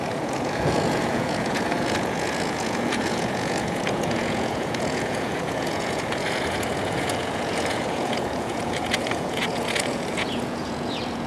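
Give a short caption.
Model garden-railway diesel-outline locomotive running with its wagons along the track, its small motor and gearing giving a steady low hum.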